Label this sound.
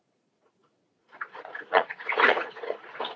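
paper bag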